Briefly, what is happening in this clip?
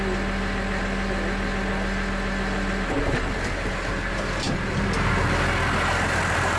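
Six-cylinder, 411-cubic-inch diesel engine of a 2010 Case IH Maxxum 125 tractor running steadily at idle.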